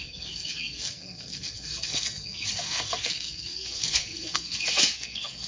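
Rustles and a few sharp knocks of a long bamboo picking pole pushed into the leafy branches of a sapodilla tree, the loudest a little before five seconds in. Behind them, birds chirp over a steady high-pitched insect hum.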